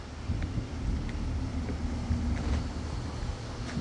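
Wind buffeting the microphone, a low uneven rumble. A faint steady hum joins partway through.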